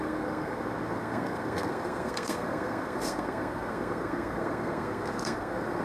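Tarot cards being handled: a few short, sharp clicks and a brief soft swish as cards are moved, over a faint steady room hiss.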